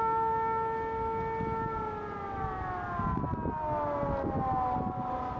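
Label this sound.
warning siren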